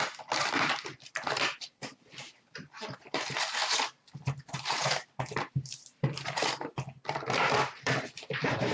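A cardboard box of Upper Deck SP Authentic hockey cards being torn open by hand and its foil-wrapped card packs pulled out, with irregular tearing, crinkling and rustling of cardboard and wrappers.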